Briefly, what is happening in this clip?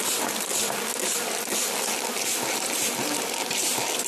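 Honeybee colony in an open hive humming steadily.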